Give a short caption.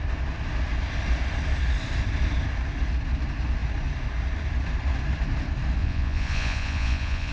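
Heavy wind rumble on the microphone of a riding motorcycle, with the motorcycle's engine and road noise steady underneath.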